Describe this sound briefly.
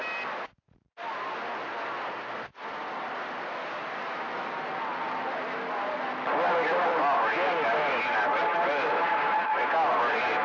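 CB radio receiver on channel 28 giving out a loud hiss of static.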